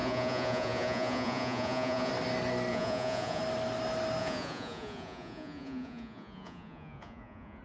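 Shark Navigator upright vacuum running on a rug, then switched off about four and a half seconds in: its motor whine falls steadily in pitch and fades as it spins down. A few faint clicks near the end.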